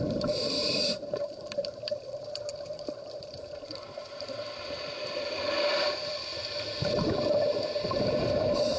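Scuba diver breathing underwater through a regulator: short hissing inhales and the bubbling rumble of exhaled air, with the exhale bubbles at the start and again for a couple of seconds past the middle. A steady hum runs underneath.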